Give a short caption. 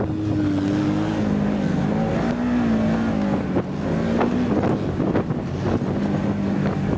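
Polaris RZR 900 side-by-side's twin-cylinder engine running hard, its pitch rising and falling with the throttle as it drives over a dirt track, with heavy wind on the microphone.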